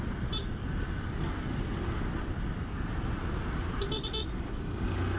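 Honda CG Titan 160 single-cylinder motorcycle engine running at low speed, with road and traffic noise around it. A quick run of high beeps comes about four seconds in.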